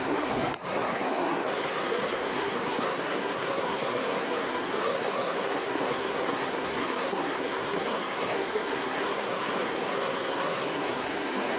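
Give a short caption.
Steady rush of a flowing river over rocks.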